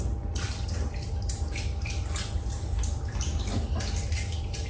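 Water splashing and sloshing in a small inflatable pool, in irregular bursts, over a steady low rumble.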